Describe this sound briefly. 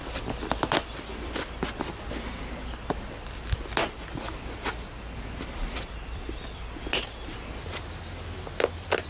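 Flint arrowhead pressure-flaked with a hand-held pressure flaker.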